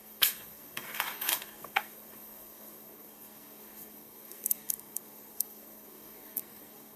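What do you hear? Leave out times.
Small metal and plastic pieces of a nut-and-bolt robot construction kit clicking and rattling against each other as they are handled and fitted together.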